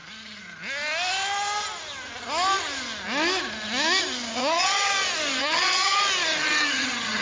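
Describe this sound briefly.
HPI Trophy 3.5 nitro buggy's small two-stroke glow engine revving up and dropping off again and again as the buggy accelerates and slows through corners, its pitch rising and falling.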